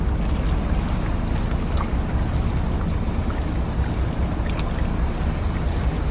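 Harbour tugboat's diesel engines running with a steady low drone as it works alongside a departing container ship.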